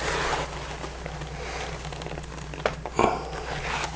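Hands rustling and handling pieces of bark-tanned deer hide, with a small click and then a louder scuff about three seconds in, over a steady low hum.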